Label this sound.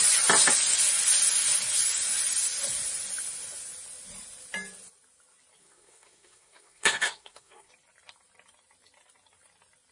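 wok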